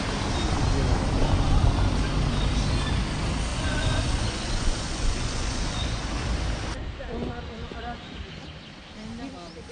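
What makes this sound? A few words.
outdoor ambience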